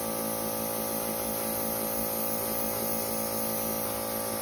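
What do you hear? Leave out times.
Airbrush compressor running with a steady hum, under a constant hiss of air from the airbrush.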